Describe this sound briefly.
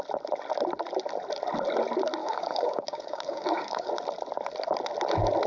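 Water sloshing and gurgling as heard by a camera held just under the surface. Dense crackling clicks run throughout, with a few dull thumps.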